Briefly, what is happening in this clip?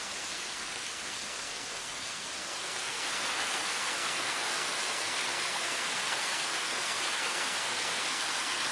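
Waterfall rushing.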